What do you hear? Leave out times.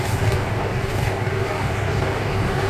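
Steady low background rumble with a constant hum, like engine or machinery noise, and a few faint clicks from a plastic appliance body being handled.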